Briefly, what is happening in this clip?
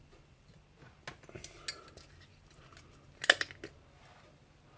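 Distilled malt vinegar poured from a bottle into a plastic tub.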